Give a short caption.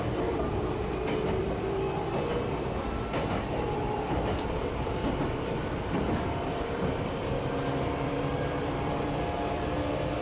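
Meitetsu 6000 series electric train running, heard from inside the leading car.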